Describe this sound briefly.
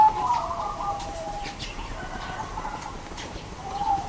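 Six-day-old ring-necked dove squab peeping.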